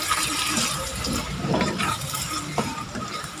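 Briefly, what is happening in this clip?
Wooden spatula stirring eggplant and beef in a wet, saucy stew in a nonstick wok, with liquid sloshing and hissing in the pan.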